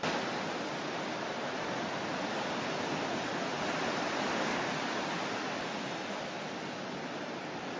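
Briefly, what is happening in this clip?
Steady rushing of sea surf.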